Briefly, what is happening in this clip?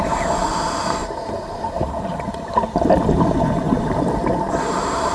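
Scuba diver breathing through a regulator underwater: a short hiss on each inhale.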